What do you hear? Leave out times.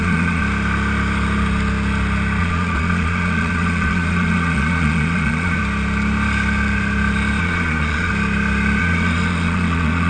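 ATV engine running steadily as the quad rides a rough dirt trail.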